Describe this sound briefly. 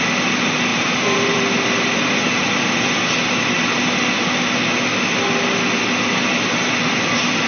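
Steady mechanical hum and hiss from an industrial plant's machinery and venting, with a constant low hum and a high whine running through it. A few faint short tones and light ticks come and go over it.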